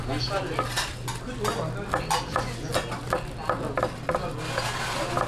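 Kitchen knife chopping boiled pig's head meat on a wooden cutting board: a run of sharp knocks, a few a second at uneven spacing, over a steady low hum.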